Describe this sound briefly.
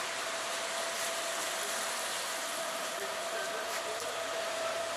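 Steady hiss of rain on a wet city street, with a faint steady whine underneath.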